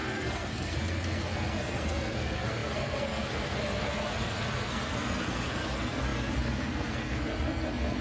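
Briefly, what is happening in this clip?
Electric model trains running around a layout: a steady rumble of wheels on the track with the hum of their motors.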